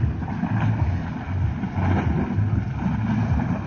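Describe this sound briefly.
Wind buffeting the microphone over small sea waves washing against a concrete breakwater.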